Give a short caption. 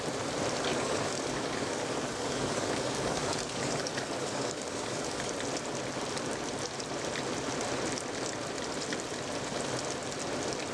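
Steady rain falling on pine woodland and grass.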